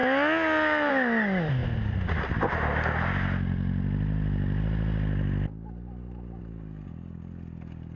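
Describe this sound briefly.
Kawasaki Z750 inline-four motorcycle engine in a homemade go-kart, revving hard up and down, heard loud from on board.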